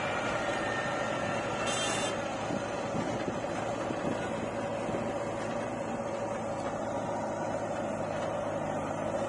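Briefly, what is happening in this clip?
Diesel engines of a JCB 3DX backhoe loader and a John Deere tractor running steadily side by side while the backhoe loads mud into the tractor's trolley.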